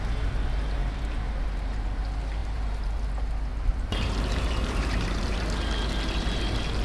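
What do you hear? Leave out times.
Hot oil sizzling steadily as skewered chicken pieces deep-fry in a wide, shallow steel pan, over a low rumble.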